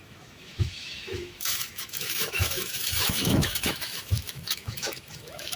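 Dry straw and grass kindling rustling and crackling as it is handled and lit with a match, with one sharper, louder knock a little past the middle.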